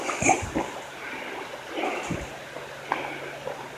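Soft, irregular footsteps on a dirt and gravel path, over a faint steady rush of flowing stream water.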